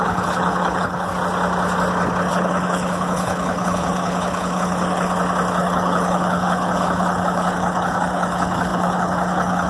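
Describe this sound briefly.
1996 Ford L8000 truck's engine idling steadily.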